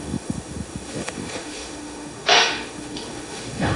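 Spice jars and a metal spoon being handled on a kitchen counter: a few faint taps and clicks, then one sharp knock with a short ring-out about two and a half seconds in, and another tap near the end.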